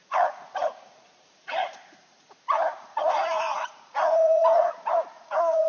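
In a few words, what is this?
dog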